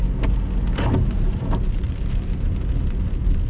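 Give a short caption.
Steady low rumble of a car driving slowly on wet pavement, heard from inside the cabin.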